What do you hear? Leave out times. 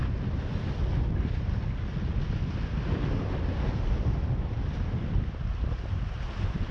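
Wind buffeting the microphone over waves washing on the water: a steady, fluctuating rumble and hiss.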